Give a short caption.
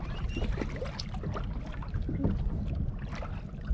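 Sea water sloshing and splashing against the side of a small outrigger boat in short irregular slaps, over a steady low rumble.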